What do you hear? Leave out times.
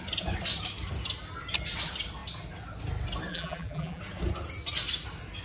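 Finches at the nest chirping: many short, high-pitched chirps and tweets repeated irregularly and without a break, over a steady low hum.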